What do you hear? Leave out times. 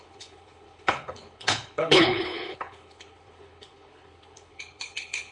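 Chopsticks and tableware clinking against a stainless-steel pot and bowls during a meal: scattered short clinks and clatters.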